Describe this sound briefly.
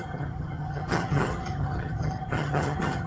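Iyotetsu electric train running along the track, wheels rumbling with a few clacks over rail joints and a steady whine.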